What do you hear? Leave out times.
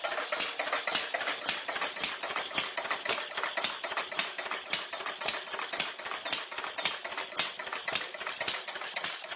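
Clunky old engine idling, with a rapid, even clatter of knocks that holds steady throughout.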